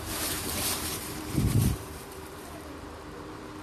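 Silk saree fabric rustling as it is unfolded and spread out on a table, with a dull thump about one and a half seconds in. After that only a faint steady hum.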